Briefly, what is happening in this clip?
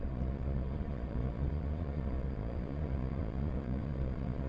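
Cockpit noise of a HondaJet during its landing rollout and turn-off: a steady low rumble of the wheels on the runway under the hum of its twin GE Honda HF120 turbofans.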